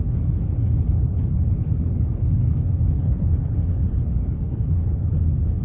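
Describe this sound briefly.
Steady low rumble of a car driving on a gravel road, heard from inside the cabin: tyre and road noise.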